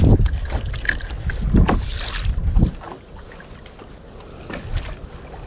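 Wind buffeting the microphone and choppy water slapping against the side of a small wooden fishing boat, in gusty surges with a few knocks, dropping off sharply about two and a half seconds in to a softer wash with an odd knock.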